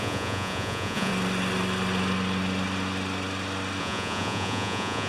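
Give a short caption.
Honda HRR216 mower's single-cylinder four-stroke engine catching and running steadily, with no air filter fitted. It is burning off oil that seeped into the cylinder while the mower sat on its nose.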